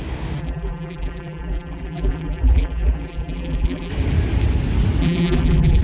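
Wind buffeting an outdoor microphone: a low rumble that swells in gusts about two and a half seconds in and again near the end.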